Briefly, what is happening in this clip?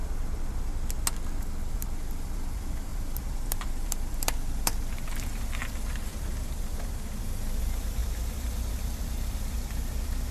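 Car rolling slowly on asphalt.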